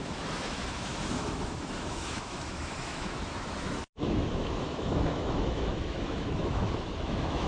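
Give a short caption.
Rough sea surf washing against rocks, with wind buffeting the microphone.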